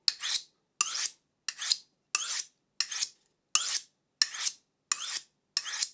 Sound effects > Objects / House appliances
Sharpening a knife with a musat 4
Sharpening a knife with a musat. Recorded in a real kitchen on Tascam Portacapture X8. Please write in the comments where you plan to use this sound. I think this sample deserves five stars in the rating ;-)
restaurant, sharp, sharpening, kitchen, cutting, cooking, ceramics, food, knife, steel, tool, blade, campus, metal, edge, clinking, cut, cook